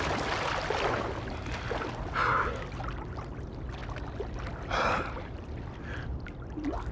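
A swimmer breaking the surface of a pool with a splash, then water lapping around him and three heavy breaths a couple of seconds apart.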